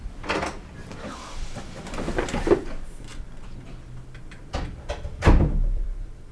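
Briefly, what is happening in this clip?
A run of separate knocks and bumps, like things being handled.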